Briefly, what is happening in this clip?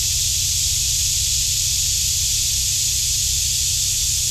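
Loud cicadas in the trees.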